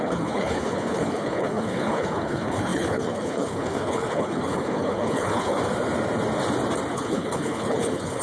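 Freight cars (boxcars and covered hoppers) rolling past close by: a steady rumble of steel wheels on rail, with occasional sharp clacks.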